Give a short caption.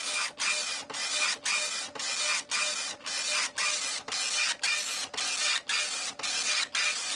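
Oki Microline 280 9-pin dot-matrix printer, cover off, running its continuous character-set self-test.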